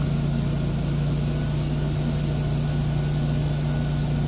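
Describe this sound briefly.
Buffalo Turbine Cyclone truck-mounted debris blower running.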